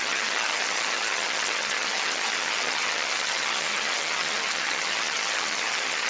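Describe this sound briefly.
Audience applauding steadily without a break.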